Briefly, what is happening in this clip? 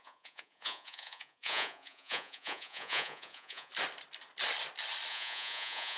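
Avid Power 12V 3/8-inch cordless ratchet wrench running in short, uneven bursts of trigger pulls while tightening a bolt to about 22 foot-pounds, the most torque it can put out.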